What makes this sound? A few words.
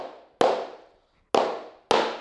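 rubber mallet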